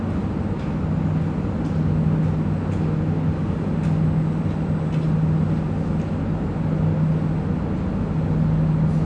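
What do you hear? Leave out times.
Steady hum of a Singapore MRT train standing at a platform with its doors open.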